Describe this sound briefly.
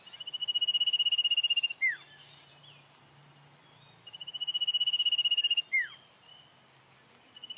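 Recorded birdsong.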